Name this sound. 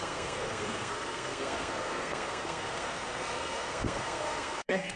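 hair dryer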